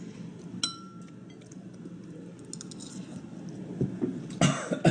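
A metal spoon clinks sharply against a glazed ceramic bowl about a second in, with a short ring. Fainter clicks and scraping of the spoon in the bowl follow near the end.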